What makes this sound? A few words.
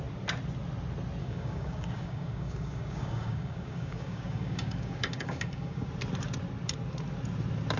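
ratchet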